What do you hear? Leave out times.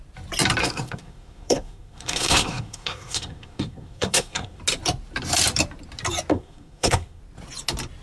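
Clothes hangers in a closet, clicking and clinking against each other in irregular bursts, with some short scrapes among the clicks.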